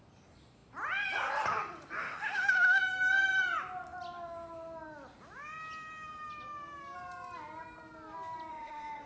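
Domestic cat yowling in a standoff with another cat before a fight. A loud, harsh yowl starts about a second in. After a short gap comes a second long wail that slowly falls in pitch, ending a little before the close.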